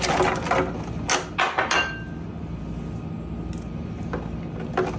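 Cooked ground meat sliding out of a glass bowl into a disposable aluminium foil pan, with several sharp clinks and knocks of the glass and crinkly foil in the first two seconds. Then a quieter stretch with a couple of light taps as canned corn is tipped in.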